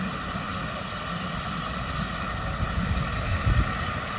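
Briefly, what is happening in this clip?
Small steam locomotive hauling carriages as it approaches, its running and exhaust noise growing steadily louder, with irregular low rumbles along the way.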